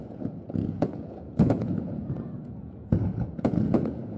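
Fireworks display: aerial shells bursting with sharp bangs, about six in all, one at the very start, two more a second or so in, and a quick cluster of three near the end.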